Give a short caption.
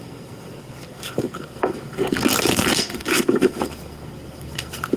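A tarot deck being riffle-shuffled by hand.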